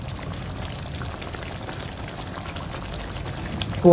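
Thick chicken korma gravy simmering in a non-stick wok, a steady soft bubbling with faint crackles. This is the final stage of cooking, with the water cooked off and the gravy thickened.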